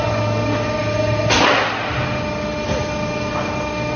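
Steady hum of workshop machinery, with one sharp thump about one and a half seconds in and a fainter knock later.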